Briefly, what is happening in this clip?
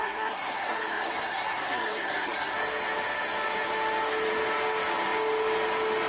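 SBB Re 460 electric locomotive pulling away with its train.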